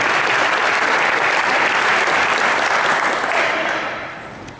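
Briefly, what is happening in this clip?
An audience in a large church applauding steadily.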